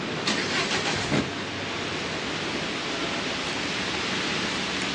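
Steady hiss of rain and of traffic on wet city streets, with a short knock about one and a half seconds in.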